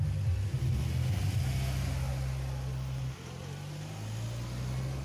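Low hum of a motor vehicle engine running; it drops in level a little past halfway, then slowly rises in pitch.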